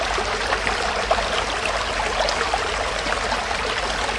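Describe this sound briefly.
Steady rush of running water from a small stream spilling into a pond.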